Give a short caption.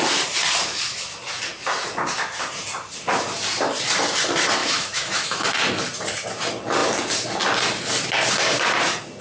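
Stiff paper rustling and crackling as it is handled, flexed and folded, with irregular crinkles and a few sharper crackles.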